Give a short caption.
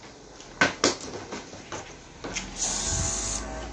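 Viper Pro X battery-powered airbrush.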